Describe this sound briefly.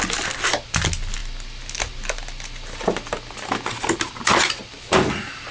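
Plastic-foil wrappers of Panini Donruss Optic basketball card packs crinkling and rustling softly as the packs are handled and squared into stacks.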